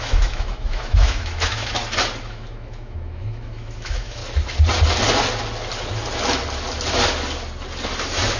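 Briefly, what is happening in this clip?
Paper rustling and crinkling in short spells, with handling noise and a few dull thumps.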